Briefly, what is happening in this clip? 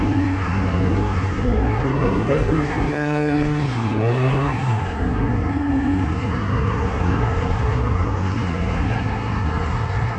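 Polaris Indy XLT 600 snowmobile's three-cylinder two-stroke engine, heard from the rider's seat, revving up and falling back again and again as the throttle is worked through the snow. A steady rushing noise runs underneath.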